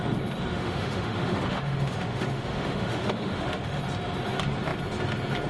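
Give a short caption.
Twin-shaft industrial shear shredder running under load, its cutter discs grinding and tearing chunks of a peanut butter feed block, with a steady churning noise and scattered sharp cracks and knocks.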